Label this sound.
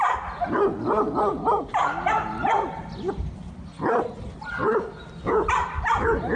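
dog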